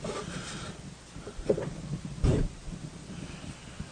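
Workshop handling noise: a metal diamond-plate panel being set on edge and moved about on a wooden workbench, with small knocks and a dull thump about two and a half seconds in.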